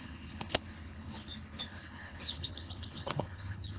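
Small birds chirping in short high calls, with a quick run of chirps a little past the middle. A sharp tap under a second in and a few softer clicks later come from the tarot deck being handled.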